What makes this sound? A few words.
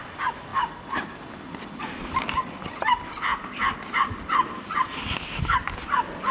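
dog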